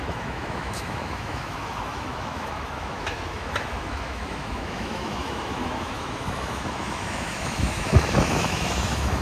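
City street ambience: steady traffic noise, with a few short sharp knocks. A louder rush with some sharper knocks comes about seven and a half seconds in and fades over the next two seconds.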